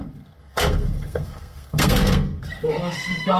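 A rooster crowing about two seconds in, after a sudden thump a little over half a second in.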